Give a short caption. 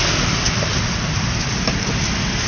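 Steady street traffic noise with a few light clicks from a knife cutting crystal guava.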